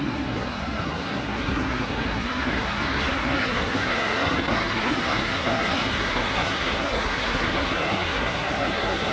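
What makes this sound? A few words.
freight train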